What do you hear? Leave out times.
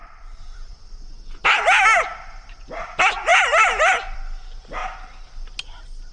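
Coyotes barking and yipping in about six short, pitched, wavering bouts.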